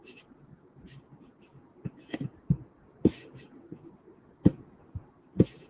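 Irregular sharp clicks and taps from someone working a computer's keyboard and mouse, about seven of them, mostly in the second half.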